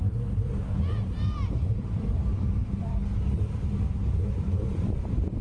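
Sports car engine idling steadily, with wind buffeting the microphone. A person's voice calls out briefly about half a second in.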